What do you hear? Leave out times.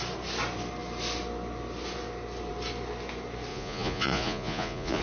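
Steel mason's trowel clinking, tapping and scraping against hollow ceramic bricks and wet mortar while bricks are laid.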